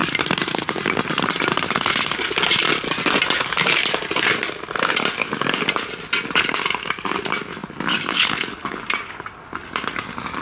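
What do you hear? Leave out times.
Natural ice crackling and ticking.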